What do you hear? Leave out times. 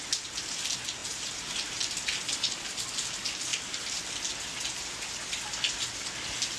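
A heavy downpour of rain: a steady, dense hiss with many separate drops striking close by.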